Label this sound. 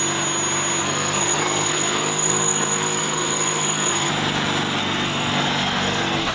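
diesel engine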